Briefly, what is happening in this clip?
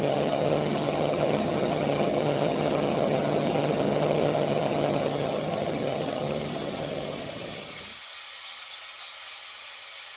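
Insects in the evening bush.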